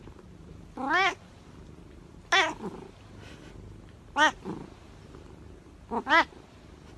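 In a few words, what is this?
cat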